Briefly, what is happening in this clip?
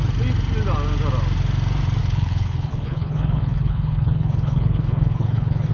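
Motorcycle engine of a passenger tricycle (motorcycle with sidecar), heard from inside the cab, running with a steady low drone.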